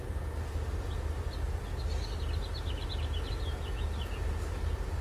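A small bird singing a quick run of short high chirps, starting about two seconds in and lasting some two and a half seconds, over a steady low outdoor rumble.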